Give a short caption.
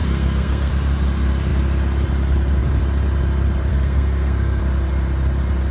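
Mitsubishi Minicab kei truck's small engine idling steadily.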